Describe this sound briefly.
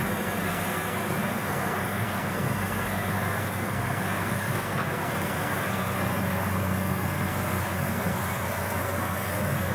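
Tub grinder running under load: its heavy diesel engine drones steadily while the rotating tub grinds wood into mulch, with a wheel loader's engine working alongside.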